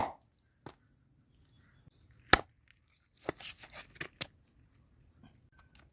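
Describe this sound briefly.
Large kitchen knife cutting a raw pig's foot on a wooden chopping board: short rasping slices through skin and meat, and a few sharp chops striking the board.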